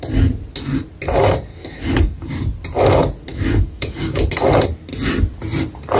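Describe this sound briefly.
Folded cloth rag rubbed along the teeth of a chainsaw chain on its bar: about a dozen short scrubbing strokes, wiping off excess bar oil before the chain is filed.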